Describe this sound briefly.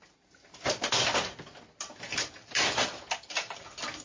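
An old tube television being taken apart by hand for scrap: irregular knocks, clatters and rattles of plastic and metal parts, with stretches of scraping and rustling as wire and parts are pulled out.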